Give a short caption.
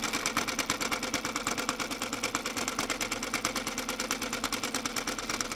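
Mechanical clattering.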